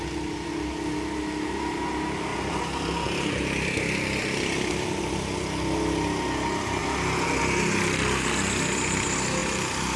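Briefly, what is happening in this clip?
Go-kart engines running with a steady buzz as karts circle the track. The sound swells several times as karts come close and fades as they move away.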